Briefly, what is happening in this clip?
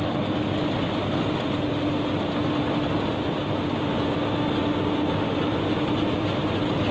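Yanmar YH850 combine harvester running steadily while cutting and threshing rice: the even mechanical din of its diesel engine and harvesting machinery, with a faint steady hum underneath.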